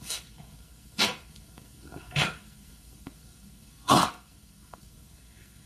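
Small dog giving four short, harsh hacking coughs, the last and loudest about four seconds in, as it lowers its head with its mouth open; the fit is set off by overexcitement.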